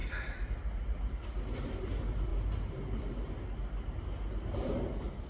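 Class 185 diesel multiple unit arriving at a station platform: the steady low rumble of its diesel engines and wheels on the rails.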